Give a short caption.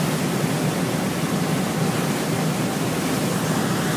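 Steady rushing of wind and water on the open deck of a moving ferry, with a faint low hum underneath.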